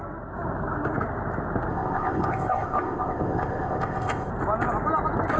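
A fishing boat's engine running steadily under a loud, short shout about a third of half a second in, with a few brief knocks and voices scattered through the rest.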